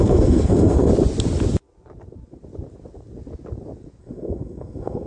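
Strong wind buffeting the microphone in a loud rushing roar that cuts off abruptly about one and a half seconds in. After that, only softer, intermittent gusts of wind noise are heard.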